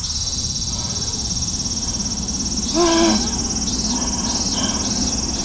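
Steady high-pitched drone of insects over a low rumble. About two and a half seconds in, a man lets out a short strained groan.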